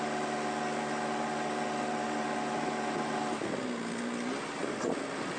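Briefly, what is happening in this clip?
Crane truck's engine running steadily while its crane works.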